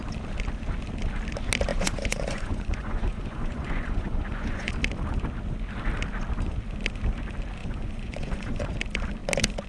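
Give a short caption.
Wind rushing over the microphone of a camera riding on a mountain bike down a dirt singletrack, with tyre and trail noise and the bike rattling over the rough ground.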